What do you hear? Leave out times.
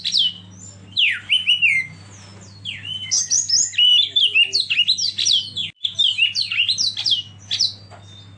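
Oriental magpie-robin singing.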